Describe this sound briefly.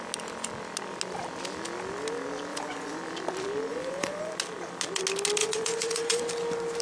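Tobacco-plant stalks burning down to charcoal in a leaf-covered pit.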